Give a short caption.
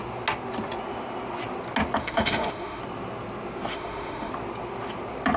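Irregular light clicks and taps from a pet gray squirrel moving about on a wooden cage shelf.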